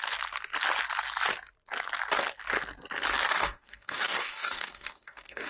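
Plastic pin-type bulb holder being twisted apart and handled close to a clip-on microphone: about five stretches of crunching, crackling plastic scraping with short breaks between them.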